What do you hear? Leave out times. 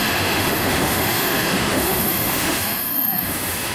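Coal hopper cars of a freight train rolling past close by.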